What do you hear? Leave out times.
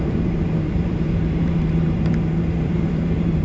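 Jet airliner's engines and airframe heard from inside the cabin while taxiing: a steady drone with a strong low hum, even throughout.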